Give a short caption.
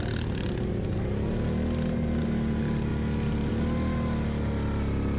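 Kawasaki KFX 700 quad's V-twin engine running under throttle through mud.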